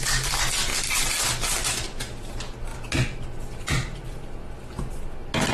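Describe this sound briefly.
Football trading cards handled and slid against one another in the hands: a dense run of light scrapes and flicks.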